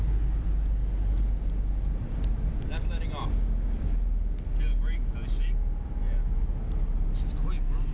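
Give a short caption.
Steady low engine and road rumble inside a car's cabin at highway speed, around 100 mph during a roll race.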